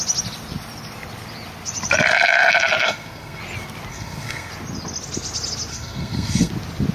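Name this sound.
sheep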